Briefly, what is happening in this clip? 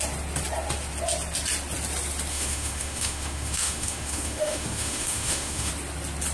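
A plastic bag crinkling and crackling in irregular sharp snaps as it is torn and pulled off a shoe box, over a steady low hum.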